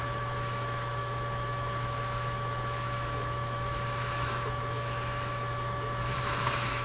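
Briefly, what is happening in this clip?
Steady low electrical hum from the recording setup.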